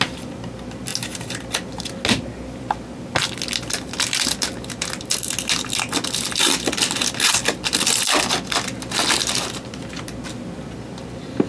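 Trading cards and their plastic packaging being handled and torn open, crinkling. It starts as scattered light clicks and rustles and turns into a denser stretch of crinkling through the middle, which stops a second or two before the end.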